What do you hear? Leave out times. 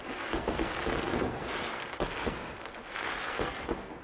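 Fireworks display.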